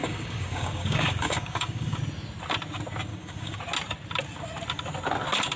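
Small plastic and metal clicks, taps and scrapes from handling the parts of a Samsung A10s phone being taken apart over a plastic tray, over a steady low hum. One sharper click stands out about five seconds in.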